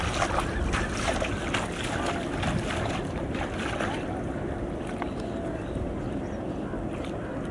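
Water splashing and sloshing as a man wades through shallow river water pushing a bamboo-framed triangular push net; the splashing fades about four and a half seconds in. A steady low wind rumble on the microphone lies underneath.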